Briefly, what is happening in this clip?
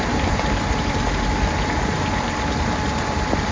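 Steady rush of water flowing through a channel at a small weir, with a few faint high chirps.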